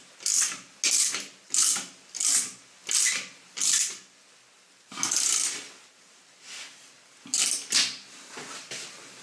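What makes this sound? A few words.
ratchet wrench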